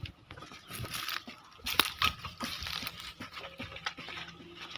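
A dog digging with its front paws in dry soil and leaf litter: irregular scraping and crunching strokes, with one sharper scrape about two seconds in.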